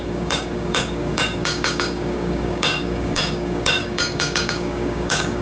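Hand hammer striking a red-hot steel bar on an anvil, forging it to a taper: ringing blows about two a second, with quick lighter taps between some of them and a short pause near the middle.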